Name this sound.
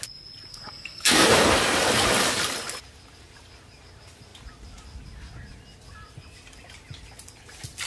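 water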